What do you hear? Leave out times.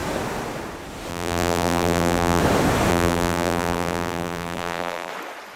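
Sea waves breaking on a rocky shore.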